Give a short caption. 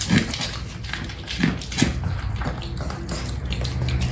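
Two dogs, a pug and a Pekingese, eating dry food from their bowls: irregular crunching and chewing clicks.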